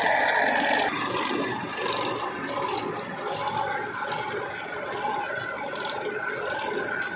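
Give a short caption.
A hand-cranked cotton candy machine running.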